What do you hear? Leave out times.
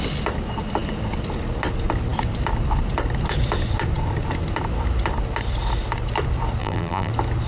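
Mityvac hand vacuum pump being pumped.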